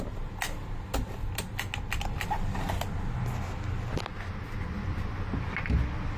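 Irregular light clicks and taps, a dozen or more, from hands handling the plastic housing and controls of a new Stihl MS 271 chainsaw, over faint low background noise.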